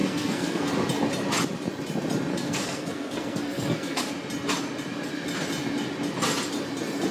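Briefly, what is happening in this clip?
Freight cars of a Union Pacific manifest train rolling steadily past a grade crossing, their wheels clicking sharply over rail joints at irregular intervals. The crossing's mechanical warning bell rings under the train noise.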